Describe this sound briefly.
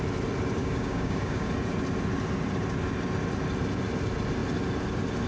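Old combine harvester running steadily, its engine and threshing machinery working while it harvests wheat.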